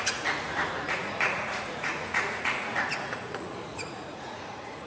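Table tennis ball tapping and bouncing, a quick irregular run of light clicks in the first three seconds that thins out and fades toward the end.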